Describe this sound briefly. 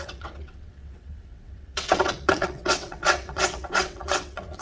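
Rapid, even clicking of a screwdriver fitted with a small Torx bit, backing screws out of an ice maker's filter housing cover. The clicking comes in several runs.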